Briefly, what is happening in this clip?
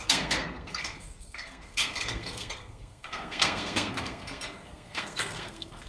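Hands undoing a twisted-wire fastening on a large sliding door, with irregular metallic rattling and scraping as the wire and latch are worked loose.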